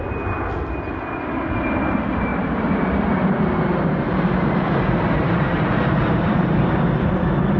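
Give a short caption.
Jet airliners taking off overhead. First a twin rear-engined regional jet's engine noise, with a rolling, sweeping tone as it climbs past.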